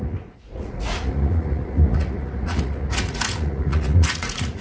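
Metal fork clicking and scraping against a paper tray while spearing pieces of sliced hot dog: a string of short light clicks and scrapes, more of them in the second half, over a low steady hum.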